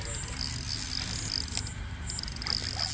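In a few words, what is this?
insect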